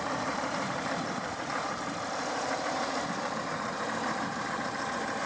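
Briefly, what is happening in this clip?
Caterpillar D6D crawler dozer's 3306 six-cylinder diesel engine running steadily as the machine moves slowly over the ground.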